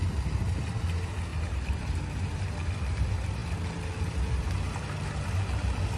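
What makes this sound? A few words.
fountain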